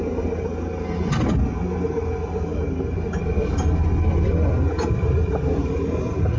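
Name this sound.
lathe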